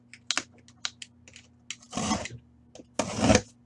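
A sealed cardboard case being slit open with a box cutter: a few light clicks and taps of handling, then two longer scraping sounds, about two seconds in and about three seconds in.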